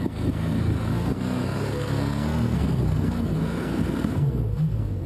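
Rock-crawler buggy's engine revving hard under heavy load as it climbs a steep rock ledge, its pitch surging up and down repeatedly.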